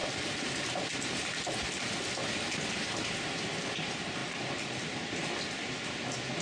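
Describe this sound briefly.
Water dripping and pattering.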